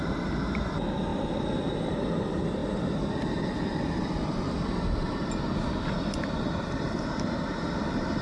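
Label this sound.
boiling water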